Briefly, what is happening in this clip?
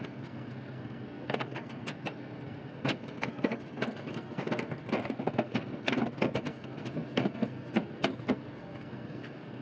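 A steady low machine hum.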